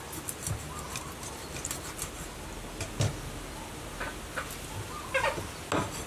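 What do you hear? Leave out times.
Heavy kitchen knife chopping a whole chicken through the bone on a round wooden chopping board.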